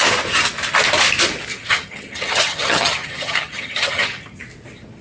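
Tortilla chips crunching and crackling as they are chewed and picked from the pile, an irregular run of sharp crunches that dies away about four seconds in.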